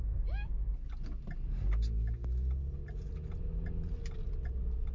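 Road and engine noise inside a moving car's cabin: a steady low rumble, joined about two seconds in by an engine drone that holds a steady pitch, rising slightly and then easing.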